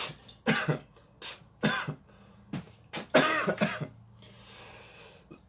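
A man coughing and clearing his throat in a run of short bursts, followed by a soft steady hiss lasting about a second and a half near the end.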